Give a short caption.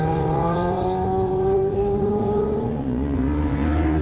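Car engine running an autocross cone course, revving up and dropping back again and again as it accelerates between cones and lifts or shifts for the turns.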